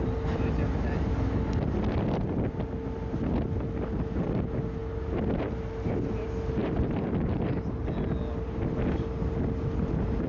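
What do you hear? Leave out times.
Wind buffeting the microphone on a ship's open deck, over the steady drone and hum of the ship's engines.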